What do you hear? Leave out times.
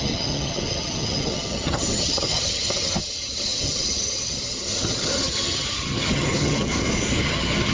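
Z20900 double-deck RER commuter train heard from inside the passenger saloon, running through a tunnel.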